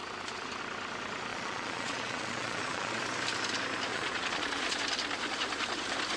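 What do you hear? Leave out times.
McCormick tractor engine running as it pulls a reaper-binder through standing corn, with the binder's cutter, canvases and reel mechanism clattering rapidly. The sound grows steadily louder as the machine comes close.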